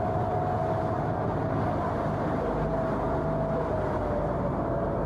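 Passenger boat's engine running under way: a steady drone with a whine that sags slightly in pitch about three and a half seconds in.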